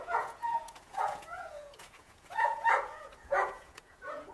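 A dog barking, about eight short barks in an irregular run, some coming in quick pairs.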